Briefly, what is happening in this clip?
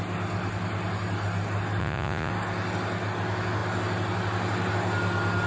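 Crawler bulldozer's diesel engine running steadily under load as it pushes soil, getting louder as it comes close.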